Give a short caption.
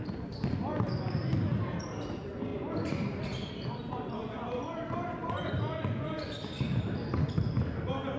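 Basketball game in an echoing gym: the ball bouncing on the hardwood court amid a steady buzz of spectators talking and calling out.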